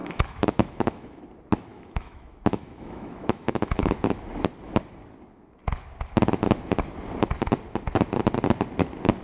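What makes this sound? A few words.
fireworks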